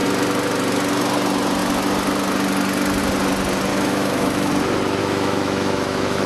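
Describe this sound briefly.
Florabest petrol lawn mower's Briggs & Stratton engine running steadily.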